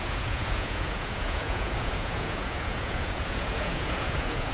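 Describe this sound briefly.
Castle Geyser erupting in its water phase.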